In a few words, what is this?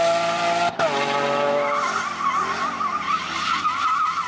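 car tyres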